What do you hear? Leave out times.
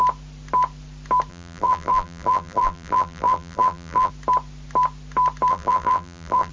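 Jopix GS60 CB radio's key beep: about thirty short, single-pitched beeps, each with a button click, in quick irregular runs of one to four. The buttons are pressed over and over to step the squelch setting up to its maximum. A faint steady low hum runs underneath.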